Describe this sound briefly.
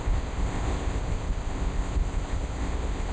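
Churning white water rushing steadily, with wind buffeting the microphone.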